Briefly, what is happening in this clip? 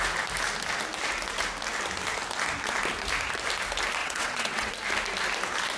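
Audience applauding steadily, a dense clatter of many hands clapping in a concert hall.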